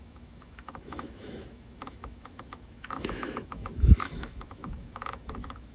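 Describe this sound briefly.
Spektrum NX8 transmitter's scroll roller clicking faintly in quick runs of small clicks as it is turned to scroll through a menu.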